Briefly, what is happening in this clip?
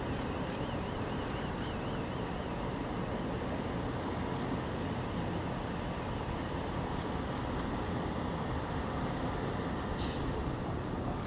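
Fire engines' diesel engines running: a steady rumble of vehicle noise.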